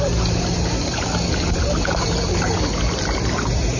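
Small sea waves lapping and trickling at the water's edge, with a faint steady low hum underneath.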